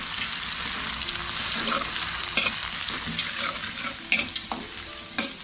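Sliced shallots sizzling in hot oil in a metal wok, with a slotted metal spatula scraping and clicking against the wok as they are stirred. The shallots are being fried until fragrant.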